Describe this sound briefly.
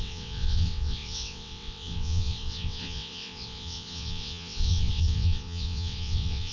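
Many small birds chirping and twittering continuously, with irregular low rumbles underneath.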